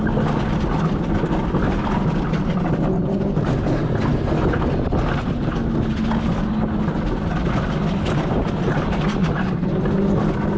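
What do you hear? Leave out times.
Alpine coaster cart running fast down its metal rails under gravity: a steady rumbling hum of the wheels on the track, with scattered clicks and rattles.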